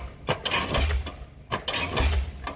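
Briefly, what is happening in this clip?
Guided-rod diesel pile hammer firing and striking a concrete pile, driving it into the ground.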